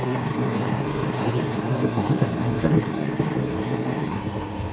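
A vehicle engine running steadily while moving along, with wind noise on the microphone.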